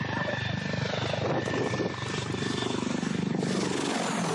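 Mi-28 attack helicopter flying low, its rotor beating rapidly with a steady engine tone underneath; the sound changes abruptly about three and a half seconds in.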